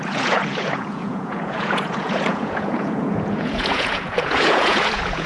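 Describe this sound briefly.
Small sea waves lapping at the shore.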